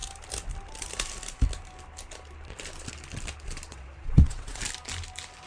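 Thin clear plastic bag crinkling and rustling in irregular crackles as it is pulled off a boxed tarot deck, with a low thump a little over four seconds in.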